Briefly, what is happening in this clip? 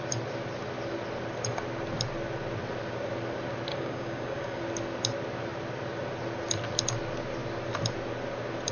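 Computer mouse and keyboard clicks, about a dozen short sharp clicks at irregular intervals, over a faint steady hum.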